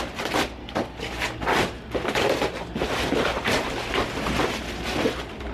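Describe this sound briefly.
Cardboard box being opened and unpacked: rustling and tearing cardboard, crinkling plastic wrapping and irregular knocks as parts are pulled out.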